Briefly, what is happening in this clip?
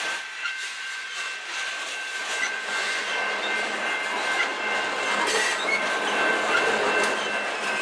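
Long freight train's cars rolling slowly past, steel wheels on rail with a steady high-pitched squeal and scattered clanks.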